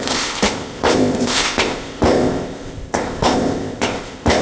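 Firecrackers going off one at a time, a sharp bang roughly every half second at uneven intervals, each followed by a short echo.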